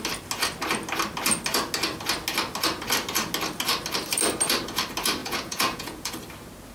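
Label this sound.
nut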